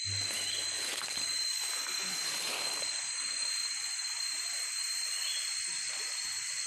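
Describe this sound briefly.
Steady high-pitched drone of forest insects.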